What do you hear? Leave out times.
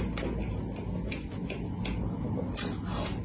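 Close-miked eating sounds: a woman chewing spoonfuls of soft cream cake and smacking her lips, heard as scattered short clicks.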